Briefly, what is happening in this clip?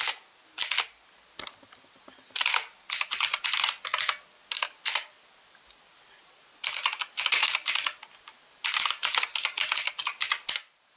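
Mechanical keyboard typing.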